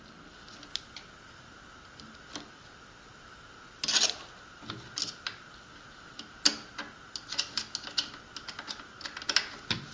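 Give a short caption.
Scattered clicks and light rattles of a small screwdriver working the screws of an RC jet boat's plastic jet-drive nozzle.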